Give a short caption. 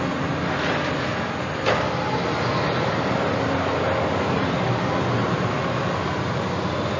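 CAT 329E hydraulic excavator's diesel engine and hydraulics running steadily with a held whine, while its demolition grapple knocks and clatters through brick and timber rubble.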